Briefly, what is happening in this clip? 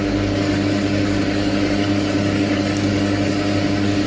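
Wall-mounted electric fan running.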